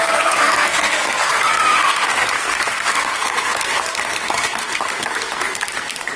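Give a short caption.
Audience applause.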